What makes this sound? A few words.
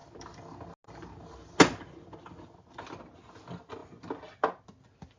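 die-cutting machine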